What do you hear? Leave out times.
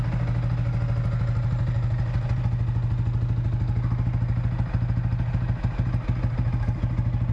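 Yamaha Sniper 155R's single-cylinder engine idling steadily through a plug-and-play UMA Racing aftermarket exhaust.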